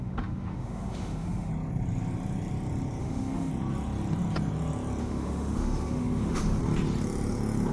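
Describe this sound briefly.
Street traffic: a motor vehicle engine running steadily, with a few sharp clicks.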